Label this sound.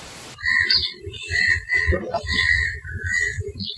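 bird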